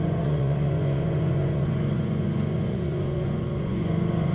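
Industrial sewing machine running, stitching a velcro strip onto jute fabric: a steady mechanical hum that gets a little louder about four seconds in.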